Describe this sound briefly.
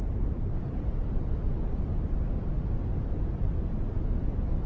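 Steady brown noise: an even, deep rushing hiss with most of its strength in the low end, fading toward the highs, unchanging throughout.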